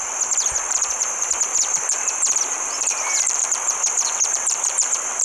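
Band-rumped Swift field recording: many quick, thin, high chips, each dropping in pitch, in an irregular twittering stream, over a steady high insect trill.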